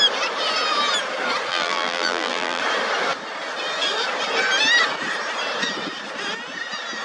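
Seabird colony din: many overlapping calls from kittiwakes and guillemots nesting on the cliff ledges. The level drops suddenly a little before halfway, and one louder call stands out about four and a half seconds in.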